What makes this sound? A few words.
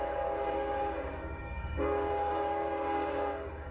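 train horn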